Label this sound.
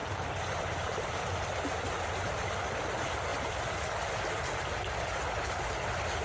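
river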